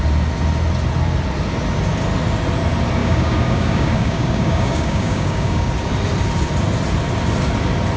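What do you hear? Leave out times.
Interior sound of a 2001 Gillig Low Floor transit bus under way.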